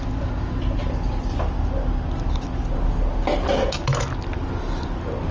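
Kitchen knife clicking and clattering against a plastic cutting board: a quick run of sharp clicks and knocks about three and a half seconds in, over a steady low rumble.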